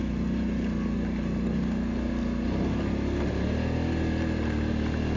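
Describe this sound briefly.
2019 Polaris Sportsman XP 1000 ATV's twin-cylinder engine running under throttle while riding, its pitch rising and falling as the throttle is worked.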